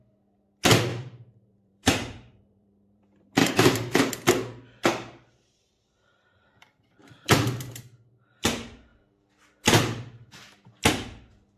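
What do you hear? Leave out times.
Relays in a crane control cabinet clacking as a PLC switches its outputs on and off.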